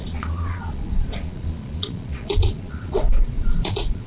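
Two pairs of quick computer-mouse clicks, about a second and a half apart, over faint room tone.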